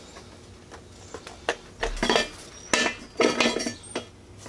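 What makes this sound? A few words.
metal parts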